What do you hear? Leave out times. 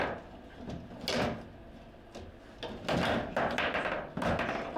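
Foosball in play: the ball knocked about by plastic players on steel rods, an irregular run of sharp clacks and taps, with several loud cracks of hard shots striking the table.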